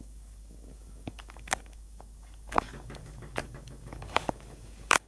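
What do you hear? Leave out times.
Handling noise from a handheld camera: irregular sharp clicks and knocks.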